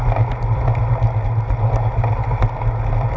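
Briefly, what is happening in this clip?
Riding noise of a bicycle on a wet sidewalk, heard through a handlebar-mounted GoPro: a steady low rumble of wind and road vibration with many small knocks from bumps in the pavement.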